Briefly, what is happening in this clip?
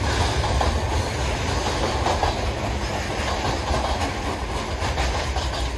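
Freight train cars (double-stack container well cars, boxcars and covered hoppers) rolling past at steady speed: a continuous low rumble with the wheels clacking over rail joints.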